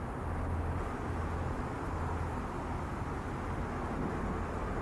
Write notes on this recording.
Fighter flight traveling through, The distant sound of traffic, Zoom H6 M/S